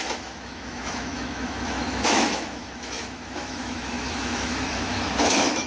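Plastic crates full of glass bottles tossed up onto a stack, landing with a clatter of crate and rattling bottles twice, about three seconds apart, over a steady low rumble.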